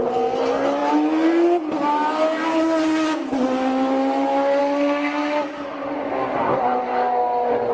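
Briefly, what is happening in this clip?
Classic BMW racing car engines at high revs on the circuit, the note climbing, dropping at each gear change and holding steady between shifts.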